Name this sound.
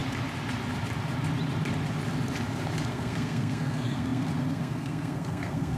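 horse hooves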